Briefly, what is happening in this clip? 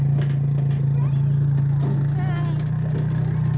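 ATV engine running steadily as it tows a small trailer of passengers, a constant low drone.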